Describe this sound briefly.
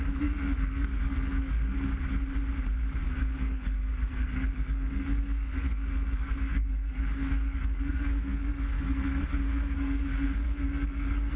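Skoda Forman car driving at a steady cruise, its engine holding an even drone over a constant low rumble of road and wind noise.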